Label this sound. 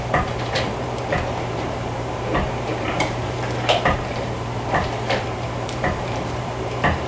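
sewing machine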